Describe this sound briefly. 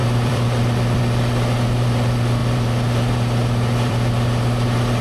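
Cessna 182's six-cylinder piston engine and propeller droning steadily in cruise flight, heard inside the cabin as an even low hum with no change in pitch.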